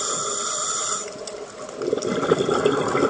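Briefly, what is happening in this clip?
Scuba diver breathing through a regulator underwater.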